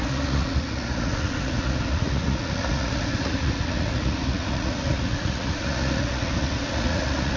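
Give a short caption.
Steady rush of air over the canopy of an LS7-WL sailplane in flight, heard inside the cockpit as a dense low rumble.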